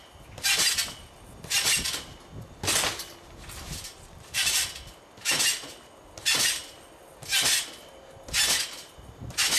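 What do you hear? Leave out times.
Trampoline being bounced on.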